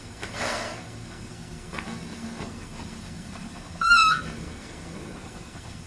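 A kitten gives one short, high-pitched mew about four seconds in.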